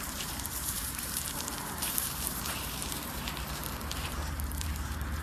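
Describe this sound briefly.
Burning paper crackling with many small, irregular snaps over a low, steady hum.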